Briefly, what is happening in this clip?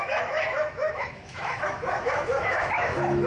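A pack of excited dogs, huskies among them, barking, yipping and whining together in many short, overlapping rising-and-falling calls.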